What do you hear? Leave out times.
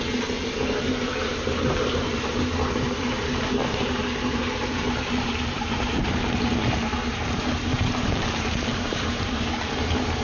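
Bathtub tap running: a steady rush of water with a low, even hum underneath.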